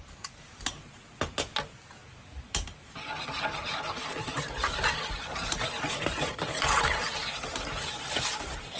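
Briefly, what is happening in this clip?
Flour being sifted through a round metal hand sieve over a large aluminium basin: a few light taps on the sieve.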